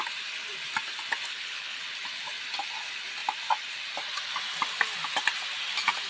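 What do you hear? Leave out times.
Potatoes and onions sizzling in oil in a steel kadhai, with a steady hiss. A metal spoon clinks and scrapes against the steel as masala paste goes in.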